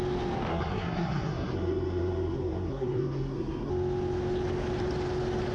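Jetsprint boat's engine running hard at speed, a steady high engine tone over a rushing noise. The tone breaks off for about a second early on, then comes back and holds.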